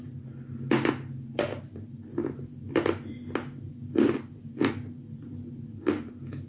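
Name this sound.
chalk chewing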